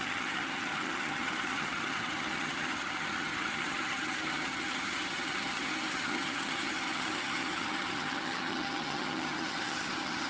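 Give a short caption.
Model gas turbine of a large scale RC Bo 105 helicopter running with its rotor turning.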